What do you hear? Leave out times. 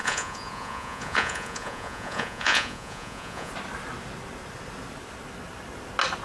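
Small plastic miniature bottles and toy food items clicking and tapping as they are picked from a pile and set down on a miniature kitchen counter: about five sharp, separate taps.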